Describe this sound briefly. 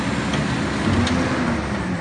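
Front-loader garbage truck working a dumpster.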